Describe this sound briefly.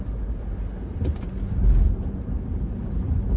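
Car driving, heard from inside the cabin.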